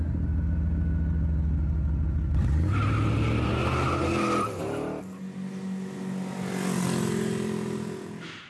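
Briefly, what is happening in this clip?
A car engine running hard at speed.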